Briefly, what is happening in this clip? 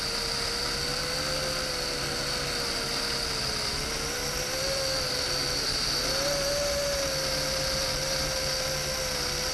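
LaTrax Alias quadcopter's motors and propellers whining steadily in flight, heard from the onboard camera.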